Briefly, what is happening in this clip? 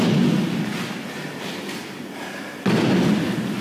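Box jumps.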